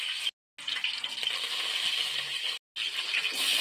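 Green chillies and whole spices sizzling in hot oil in a steel pot: a loud, steady frying hiss, cut off briefly twice.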